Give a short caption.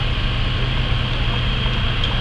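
Fire engine's engine running steadily at the fire scene, a constant low hum, under an even hiss of hose water and steam on the burning bus.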